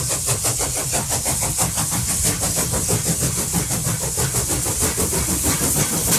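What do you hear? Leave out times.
A train running.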